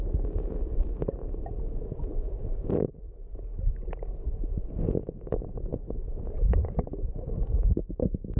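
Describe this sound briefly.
Brook water rushing.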